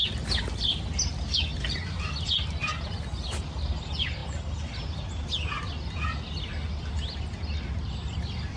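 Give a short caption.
Northern cardinals chirping.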